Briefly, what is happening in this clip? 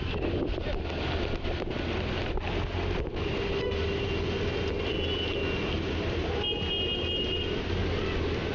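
Steady low hum of a running vehicle engine under a constant wash of heavy rain and running floodwater on a waterlogged road.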